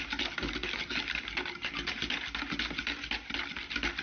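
Wire whisk beating a runny egg-yolk, sugar, milk and oil batter by hand in a stainless steel bowl: fast, even clicking of the tines against the metal. The batter is being whisked to dissolve the sugar.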